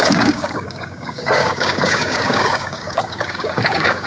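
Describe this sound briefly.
Sea water lapping and splashing against a small outrigger boat's hull, with scattered knocks and handling noise on the boat.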